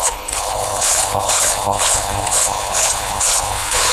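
Electric hair clipper buzzing steadily, with short hissing strokes about twice a second.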